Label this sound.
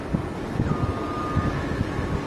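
wind and engine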